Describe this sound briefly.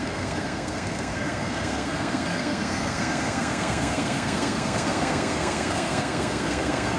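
Freight train of enclosed autorack cars rolling past close by.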